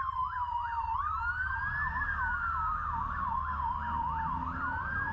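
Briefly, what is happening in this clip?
Emergency vehicle siren in traffic.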